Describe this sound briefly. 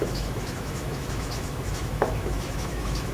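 Marker pen writing on a whiteboard: soft scratching strokes as words are written, with a few short squeaks of the felt tip.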